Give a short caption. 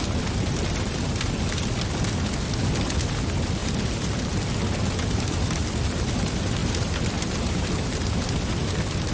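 Wood fire burning in a fire pit: a steady low rush of flames with scattered sharp crackles.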